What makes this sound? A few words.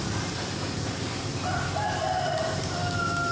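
animal call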